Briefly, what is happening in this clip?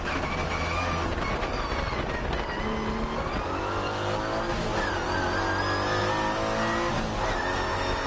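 Historic Group A race car's engine at hard throttle, heard from inside the cockpit, its pitch climbing and dropping back several times as it is shifted up through the gears.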